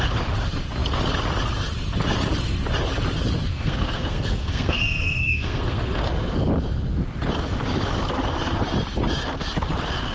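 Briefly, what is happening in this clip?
Downhill mountain bike being ridden hard on a rough trail: steady wind and tyre rumble with constant rattling and knocks, and a few brief high squeals from the disc brakes.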